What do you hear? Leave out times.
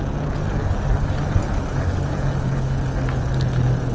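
Road traffic: a vehicle engine running with a steady low hum over a continuous rush of street noise.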